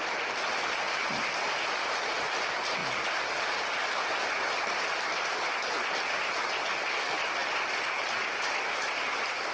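Audience applauding, many hands clapping in a steady, dense wash that dies away near the end.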